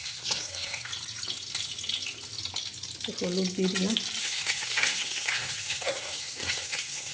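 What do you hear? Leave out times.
Whole boiled eggs frying in hot oil in an aluminium kadai: a steady sizzle, with a metal spatula clicking and scraping against the pan.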